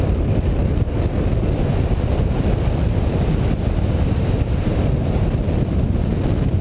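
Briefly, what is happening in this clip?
Loud, steady rush of airflow buffeting the microphone of a camera mounted on a hang glider in flight, heard mostly as a low rumble.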